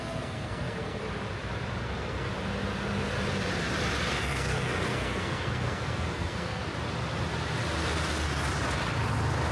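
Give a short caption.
Street traffic: vehicles passing one after another, each one swelling up and fading away, over a steady hum of road noise.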